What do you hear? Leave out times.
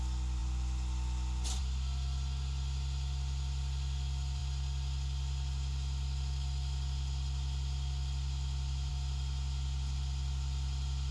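International garbage truck's diesel engine held at raised revs to drive the hydraulic packer of its New Way rear loader.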